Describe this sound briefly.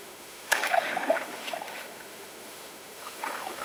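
Canoe paddle strokes in calm lake water.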